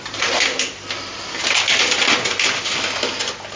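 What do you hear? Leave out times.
Stiff plastic vacuum-pack film of a bacon package crackling and rustling as it is handled and peeled open by hand, in irregular clicks and crinkles.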